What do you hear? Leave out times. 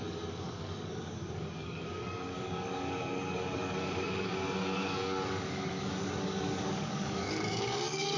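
A pack of 115cc automatic racing scooters running hard around a circuit, several engines at high revs at once.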